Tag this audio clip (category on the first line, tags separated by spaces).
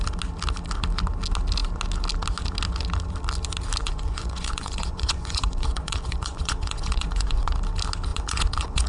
Sound effects > Objects / House appliances
nintendo-ds console play fidget Blue-Snowball Blue-brand foley